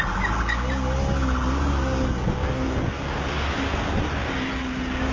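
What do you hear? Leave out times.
Engine of a moving police vehicle running at speed, under heavy wind and road rush.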